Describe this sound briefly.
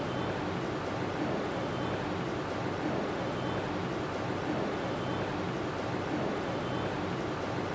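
Steady sizzle of lentil fritters (piyaju) deep-frying in hot oil in a frying pan, with faint small pops of spitting oil.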